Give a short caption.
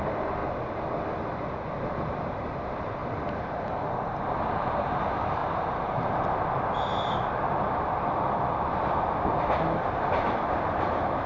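Suburban electric train running at speed, heard from inside the carriage: a steady rumble of wheels on rails.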